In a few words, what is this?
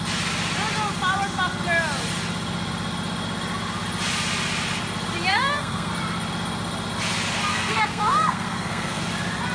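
amusement ride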